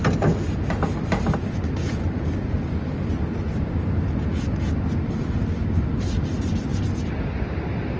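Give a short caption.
Camp-kitchen gear being handled and put away, with wiping and rubbing.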